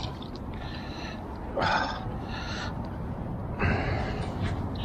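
A person breathing heavily, with two loud breaths about one and a half seconds in and about three and a half seconds in and softer ones between.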